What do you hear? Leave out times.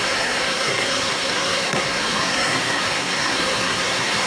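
Steady machinery hum carrying a few steady tones, slowly growing louder.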